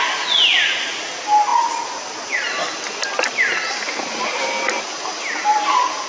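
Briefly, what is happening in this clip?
Wild animal calls in the trees.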